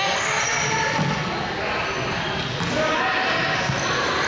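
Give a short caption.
Indistinct chatter of several voices echoing in a large sports hall, with balls bouncing and thudding on the floor.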